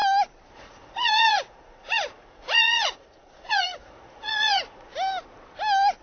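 Red panda calling: a series of about nine short squeaky calls, each rising and then falling in pitch, spaced a little under a second apart.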